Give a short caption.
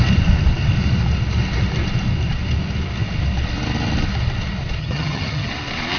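2014 KTM 250 XC-W two-stroke dirt bike engine under hard riding, its revs repeatedly rising and falling back as the throttle is worked.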